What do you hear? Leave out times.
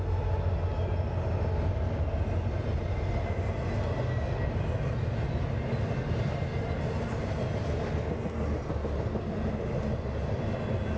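Diesel locomotive air horn sounding a short blast.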